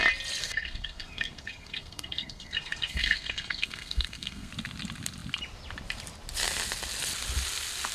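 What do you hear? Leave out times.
Food frying and sizzling in a pan while it is stirred, with the scrape and knock of a utensil against the pan. It starts quietly with scattered clicks.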